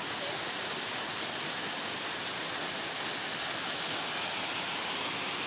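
Small waterfall cascading over rocks: a steady, even rush of falling water.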